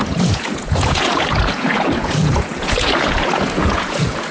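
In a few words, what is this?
canoe paddle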